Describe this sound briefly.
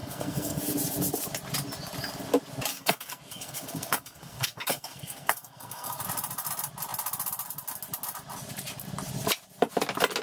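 Pine boards being handled on a wooden workbench: irregular knocks and clatters as the boards are shifted, set down and tapped against one another.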